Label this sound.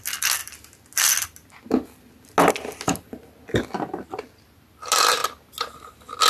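candy wrapper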